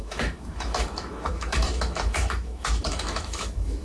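Typing on a computer keyboard: an irregular run of quick key clicks as a short phrase is typed.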